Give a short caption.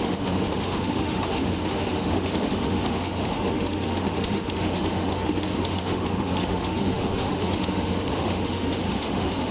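Dense, continuous splashing and churning of water from a net full of thrashing fish, over the steady hum of a boat engine running.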